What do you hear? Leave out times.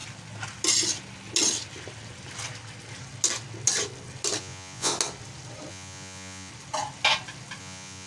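A spatula scrapes and knocks against an aluminium wok as chicken and vegetables are stirred, in irregular strokes over a low steady hum.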